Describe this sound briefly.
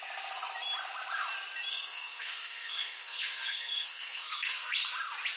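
Nature ambience of insects and birds.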